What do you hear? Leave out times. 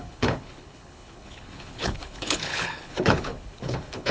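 Camp cooking gear being handled.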